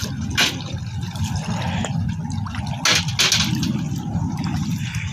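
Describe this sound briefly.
River water dripping and trickling from a plastic sieve basket sifted through sand for hard clams, with a low wash of lapping water. A few sharp clinks, clams dropped into a steel basin.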